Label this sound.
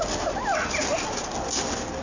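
puppy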